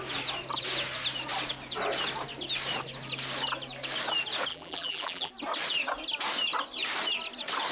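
Hen clucking and chicks peeping in quick, high, falling chirps, over repeated short swishes of rice tossed in a woven bamboo winnowing tray. A low steady hum stops about five seconds in.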